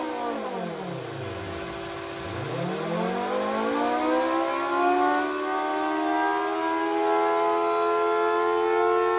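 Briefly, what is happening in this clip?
Mini 3D-printed replica of a Federal Signal Thunderbolt 1003 siren with a rotating horn, sounding.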